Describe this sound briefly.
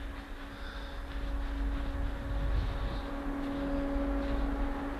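Wind noise rumbling on the microphone, with a steady low hum and rustling handling noise.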